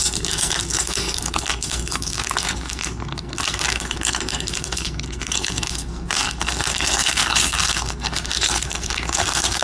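Foil wrapper of a trading card pack crinkling as it is gripped and torn open by hand, with one sharp crack about five and a half seconds in.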